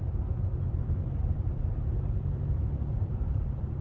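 Steady low rumble of a car driving along a freeway: road and engine noise, heard from inside the moving car.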